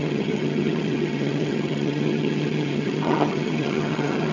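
Steady cabin rumble of an Airbus A320 in flight: engine and airflow noise heard through the cabin, with a brief, slightly louder sound a little past the middle.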